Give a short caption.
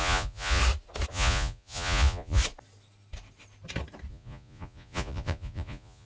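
Wooden strips and boards being handled, set down and fitted on a wooden bench: scattered light knocks, clicks and rubbing of wood on wood and laminate.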